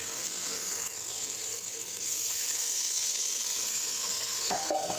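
Water poured into a hot pot of fried potatoes and peas, hissing and sizzling as it hits the hot oil and spices; the hiss gets louder about two seconds in.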